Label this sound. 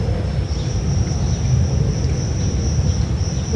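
insect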